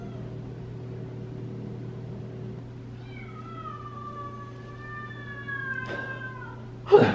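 Kitten crying while shut in a room: faint mews, then one long drawn-out meow that falls slowly in pitch. Louder, short sounds follow near the end.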